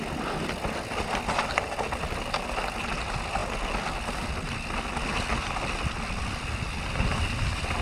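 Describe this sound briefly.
Canyon Neuron CF9 mountain bike rolling down a wet stone-paved trail.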